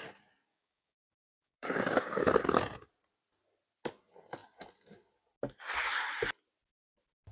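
Utility knife slicing through packing tape on a cardboard box, heard as short bursts of tearing and scraping, the longest about one and a half seconds in, with a few sharp clicks and a second scrape of cardboard and foam packing a little later. A low steady hum comes in near the end.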